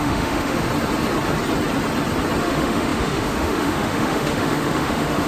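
Rock-crushing plant running: a Yongwon SP300 cone crusher (M type, 1050 rpm) and its belt conveyor carrying crushed stone, making a loud, steady mechanical din heaviest in the low rumble.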